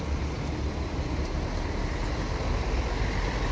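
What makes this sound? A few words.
bus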